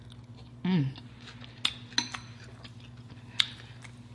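Eating sounds: a few sharp clicks of a metal fork, with a short falling "mm" about a second in, over a steady low hum.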